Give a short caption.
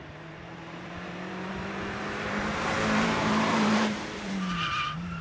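A hatchback car's engine revs hard through the turns of a race course.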